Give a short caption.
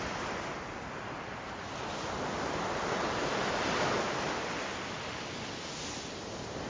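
Ocean surf breaking on a beach, the wash swelling and fading in several waves.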